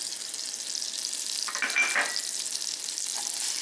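Butter and brown sugar sizzling in a hot metal pan as they are stirred into caramel. About one and a half seconds in, the spoon clicks and scrapes against the pan, the loudest sound, and it knocks against the pan once more near the end.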